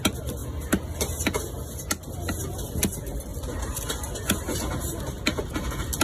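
A long knife chopping fish on a wooden block: sharp chops at an uneven pace, roughly two a second, over a steady low rumble.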